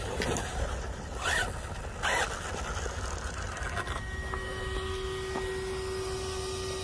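Wind rumbling on the microphone, with a few footfalls rustling in dry grass. About halfway through, a steady high whine starts and holds.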